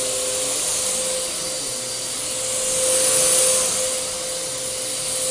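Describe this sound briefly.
Bagless upright vacuum cleaner running on carpet: a steady motor whine under a rushing hiss that swells and fades as it is pushed back and forth.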